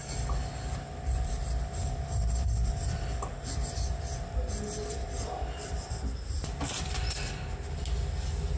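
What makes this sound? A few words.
newspaper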